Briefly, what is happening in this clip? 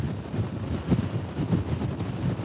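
Steady rush of wind on the microphone and road noise from a Honda Forza scooter being ridden at speed, with no change in pace.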